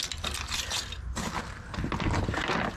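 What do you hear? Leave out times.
Plastic tarp skirting rustling and crinkling as it is handled, in irregular bursts.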